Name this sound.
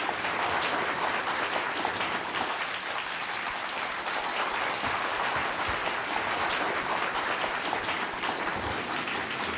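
audience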